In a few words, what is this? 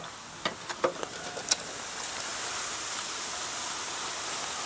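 wind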